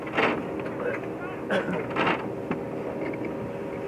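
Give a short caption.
Wind and rushing water aboard a sailboat under way, with a steady low hum underneath and a few sharp knocks scattered through.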